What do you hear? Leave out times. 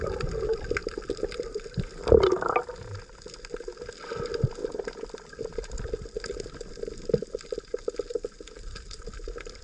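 Sea water splashing and sloshing, with many small scattered clicks and knocks.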